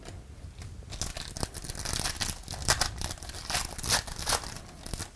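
Foil trading-card pack (2018 Chronicles Baseball) being torn open, the wrapper crinkling in a quick run of faint crackly rustles that start about half a second in and stop just before the end.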